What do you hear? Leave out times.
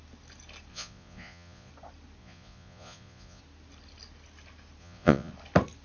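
A person quietly eating spicy noodles with chopsticks, chewing and slurping.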